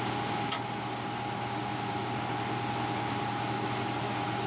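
Excavator's diesel engine idling steadily, a constant hum with a steady whine over it.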